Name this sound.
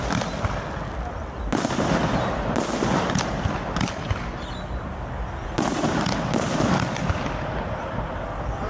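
fireworks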